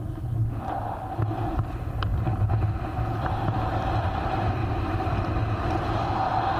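Wind buffeting the camera's microphone during a fast speedflying descent under a small wing: a loud, steady low rumble with a faint steady whistle above it.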